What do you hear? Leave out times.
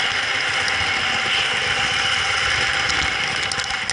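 Model train running along the track, heard through the Branor camtruck's built-in pinhole camera as it rides the layout.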